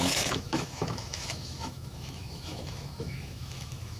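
A brief rustle at the start, then a few faint clicks and taps from hands working a bamboo kite frame and its string, over a quiet background.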